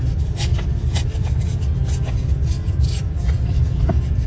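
Paper scraps being handled and laid in place: a run of short rustles and light taps, over a low steady hum.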